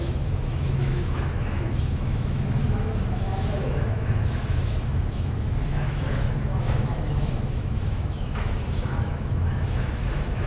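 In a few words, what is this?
bird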